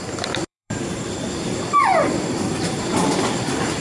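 Baby macaque whimpering: a brief high squeak, then about two seconds in a single short cry that falls steeply in pitch.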